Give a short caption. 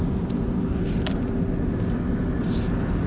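Steady low engine drone of harbour shipping, a hum of several steady tones over a low rumble of wind on the microphone, with a few faint clicks.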